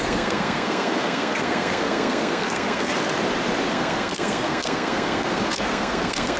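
Steady rush of a river, with a few light clicks of a knife against a metal plate as tomato and spring onion are sliced over it.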